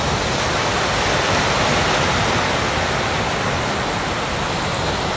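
Small surf waves breaking and washing up a Florida Gulf Coast beach: a steady rush that swells a little about one and a half seconds in.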